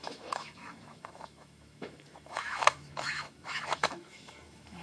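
Hard plastic lids knocking and sliding on a wooden dog puzzle board as they are moved by hand: a few separate clacks and scrapes, loudest about three seconds in.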